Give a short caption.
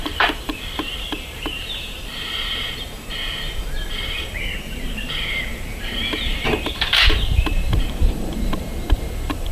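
A few sharp clicks and knocks as a QB 78 CO2 air rifle is handled and its bolt worked to load the next pellet.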